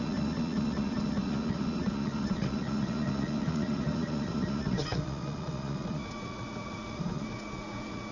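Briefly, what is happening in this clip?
Printrbot Simple 3D printer's stepper motors whining as the print head lays down a part.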